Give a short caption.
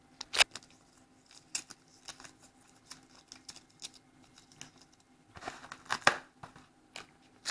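Thin plastic food packaging crinkling and crackling as a bento tray, its lid and small condiment packets are handled.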